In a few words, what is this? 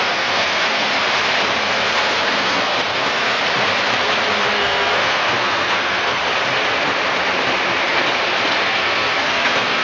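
hiss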